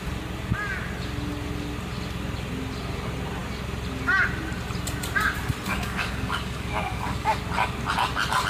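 Flamingos honking: a few separate short nasal honks at first, then a burst of rapid, overlapping honks and chatter from the flock over the last few seconds.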